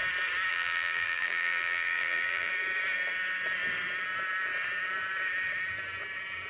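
A battery-powered toy train's small electric motor and gears whine with a steady high buzz as it pulls its wagons along wooden track. The whine gets quieter near the end.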